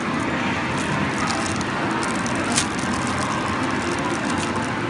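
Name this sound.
squeeze toy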